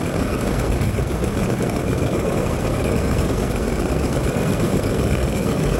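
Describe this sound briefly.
Model train running on metal track, heard from a camera riding on the train: a steady, loud rolling rumble of wheels on rails.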